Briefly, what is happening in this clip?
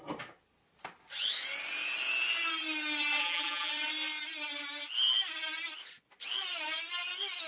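High-speed rotary tool with an abrasive cutoff wheel grinding a notch into a steel screw head held in a vise.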